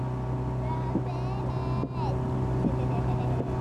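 Motor launch engine running at a steady speed, a constant low hum heard from on board while following a rowing shell.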